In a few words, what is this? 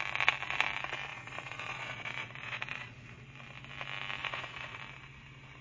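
RF meter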